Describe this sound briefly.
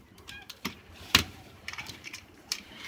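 A cardboard box being handled and sealed with packing tape.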